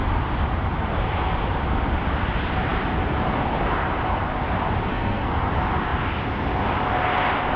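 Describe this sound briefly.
A Boeing 787's jet engines running at high power as the airliner rolls down the runway for takeoff: a steady, loud rushing rumble with a faint steady whine above it.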